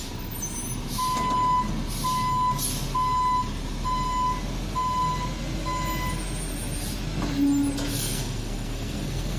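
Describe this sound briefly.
Peterbilt 320 garbage truck's diesel engine running.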